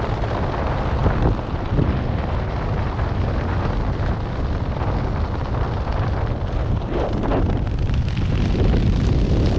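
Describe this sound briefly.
Airflow buffeting the microphone of a helmet-mounted camera during parachute canopy flight.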